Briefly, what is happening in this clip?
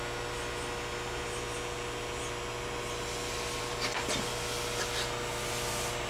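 Steady electrical mains hum of indoor grow-room equipment, holding several fixed tones under a faint hiss.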